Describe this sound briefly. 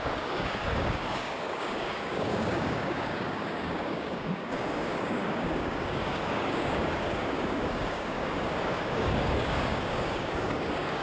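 Loud rushing of whitewater rapids, heard from a kayak running through them, with wind noise on the microphone.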